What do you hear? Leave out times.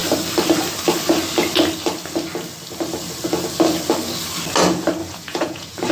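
A spatula stirring chickpeas in a sizzling masala in a metal pot, scraping and knocking against the pot in an irregular rhythm.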